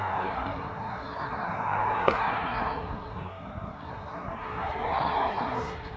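Road traffic passing, an even rush of tyre and engine noise that swells twice as vehicles go by, with one small click about two seconds in.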